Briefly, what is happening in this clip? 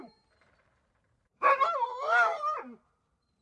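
A dog howling.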